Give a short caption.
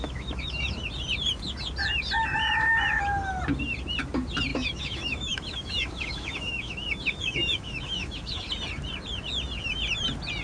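A brood of young chicks (bantam Cochin, Millefleur, Silkie, Brahma and Italian) peeping constantly in rapid, high chirps.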